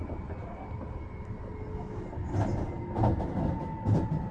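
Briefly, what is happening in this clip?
Hankyu 1300 series electric commuter train running, heard from inside the car: a steady rumble of wheels on rail under a faint motor whine that slowly drops in pitch.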